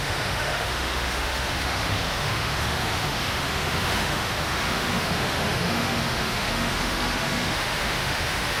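Steady wash of noise from traffic moving through a flooded street: cars and motorbikes wading through the water, over a low engine rumble.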